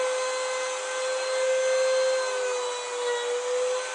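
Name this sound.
router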